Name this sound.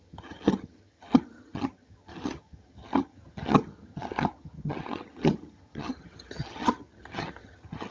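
hairbrush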